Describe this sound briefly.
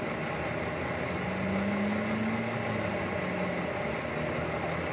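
Steady road-traffic noise of vehicles driving through an intersection, with engines running.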